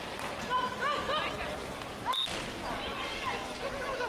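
Beach volleyball rally: a volleyball smacked by players' hands, three sharp hits, the loudest a little past halfway, among short shouted calls from players and spectators.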